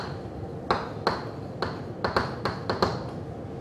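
Chalk tapping and scraping on a blackboard as words are written: about eight short, sharp, uneven clicks, some with a brief high ring.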